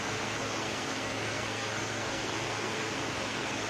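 Steady faint hiss with a low hum underneath: room tone and recording noise, with no other sound.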